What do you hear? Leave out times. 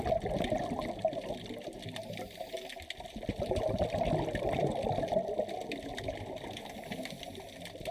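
Scuba diver breathing through a regulator, heard underwater.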